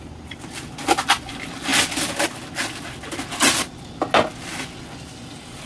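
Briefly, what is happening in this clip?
Plastic wrapping crinkling and rustling in short irregular bursts as packaged tteokgalbi patties are peeled out and laid in a frying pan.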